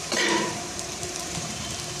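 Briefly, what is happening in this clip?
Fish-roe stir-fry sizzling gently in a kadai as it is stirred, with small ticks from the spoon.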